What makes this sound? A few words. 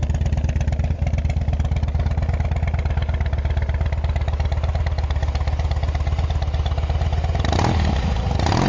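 motorcycle engine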